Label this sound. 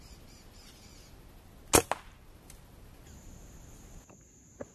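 air rifle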